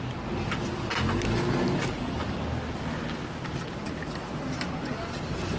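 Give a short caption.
Handling a tripod while a laser level is screwed onto its head: a few sharp plastic-and-metal clicks and knocks.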